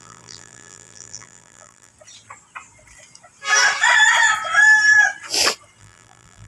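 A rooster crowing once, a call of about two seconds starting about halfway through, over soft scattered clucking from the flock. A short sharp noise follows right after the crow.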